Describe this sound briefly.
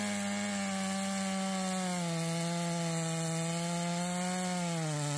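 Stihl MS461 two-stroke chainsaw held at full throttle cutting green fir, its steady high engine note dipping briefly now and then as the chain takes load.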